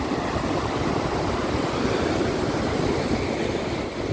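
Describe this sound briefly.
Rough storm surf breaking and rushing up a sandy beach, a steady roar with wind buffeting the microphone.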